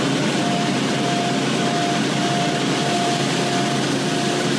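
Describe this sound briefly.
Loud, steady din of cotton gin machinery running, a dense mechanical roar with a low drone and a tone that pulses at an even rate.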